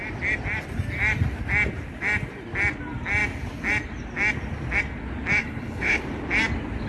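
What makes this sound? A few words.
water bird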